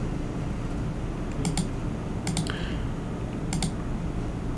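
Computer mouse clicking: three clicks about a second apart, each a quick double tick of press and release, over a low steady hum.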